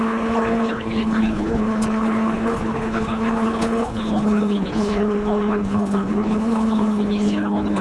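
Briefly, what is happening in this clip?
Renault Clio N3 rally car's four-cylinder engine, heard from inside the cabin, running hard at high revs.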